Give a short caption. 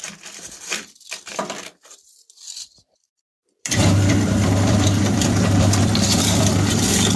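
Foil and plastic packaging crinkling and tearing in short bursts as a paprika chip canister is opened and its plastic tray of chips is pulled from the foil bag.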